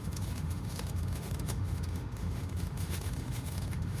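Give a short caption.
Protective plastic film being peeled off a sticky camera lens guard and handled in the fingers: many small crackles and clicks.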